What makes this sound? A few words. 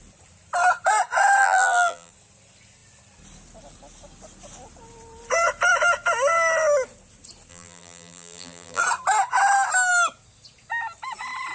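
rooster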